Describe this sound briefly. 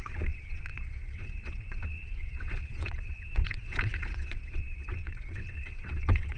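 Small waves slapping and splashing against the hull of a Lintel IOM radio-controlled sailboat under sail, giving frequent irregular knocks, over a steady high hiss and a low wind rumble on the deck-mounted microphone.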